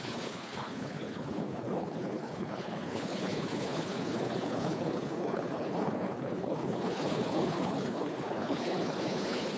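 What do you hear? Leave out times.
Small Mediterranean waves breaking and washing up a sandy beach.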